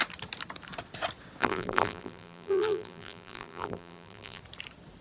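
Scattered sharp clicks and light scrapes of a plastic fork scooping macaroni and cheese, with one short hummed "mm" near the middle.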